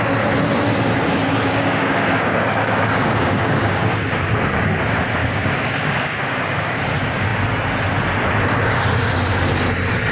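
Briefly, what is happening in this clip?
Boeing 777 jet engines heard from behind as the airliner lands after passing low overhead: a loud, steady noise.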